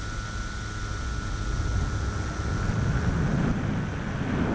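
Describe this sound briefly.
Airflow rushing over the microphone of a small onboard camera on a balsa RC plane in flight.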